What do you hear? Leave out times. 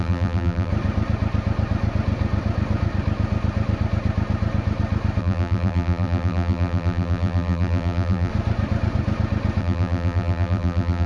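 1992 Honda XRV750 Africa Twin's V-twin engine idling steadily, heard close at the exhaust muffler as an even, unbroken stream of exhaust pulses.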